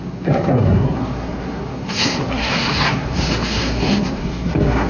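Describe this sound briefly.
Soft footsteps and rustling of paper.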